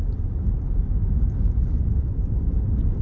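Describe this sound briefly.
Steady low rumble of tyres and road noise heard inside a vehicle's cab, driving at about 80 km/h on an unpaved road.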